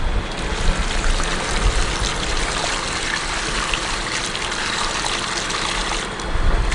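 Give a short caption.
Foamy, dirty extraction water poured from a plastic extractor tank into a metal drain grate.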